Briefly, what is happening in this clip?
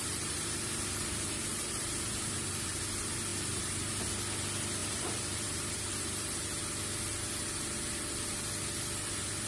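Steady machinery noise of a running automatic bag-packing line: an even hiss over a constant low motor hum, with two faint knocks along the way.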